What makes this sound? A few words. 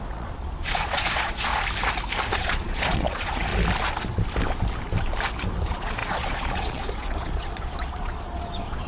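water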